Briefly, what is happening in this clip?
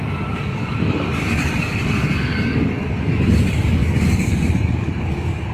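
PKP Intercity passenger carriages rolling past on the track, with a steady low rumble of wheels on rails.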